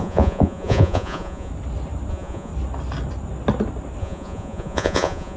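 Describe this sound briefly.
Small plastic toy kitchen pieces clicking and tapping as they are handled and set down on a plastic toy kitchen cart.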